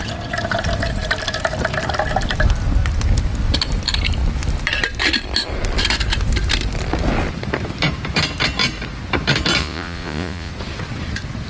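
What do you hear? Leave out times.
Water running from a plastic water jug's spigot into a stainless steel kettle.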